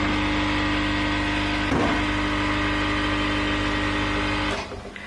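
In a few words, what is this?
coffee machine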